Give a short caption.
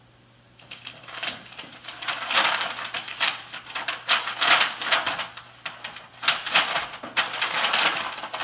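A shipping mailer and packing material crinkling and rustling as a sweater is packed in by hand.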